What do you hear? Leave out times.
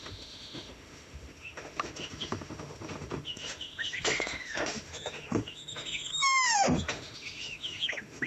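Goslings peeping faintly over and over in short high chirps, with scattered light clicks and rustles as they peck at dill and bedding.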